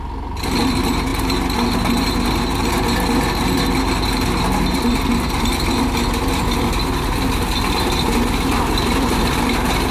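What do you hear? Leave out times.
Massey Ferguson 9500 diesel tractor idling steadily with a front-mounted reaper.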